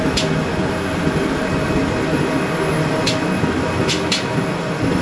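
Steady drone of running machinery in a ship's engine room, with four short sharp clicks: one near the start, one about three seconds in, and two close together near the end.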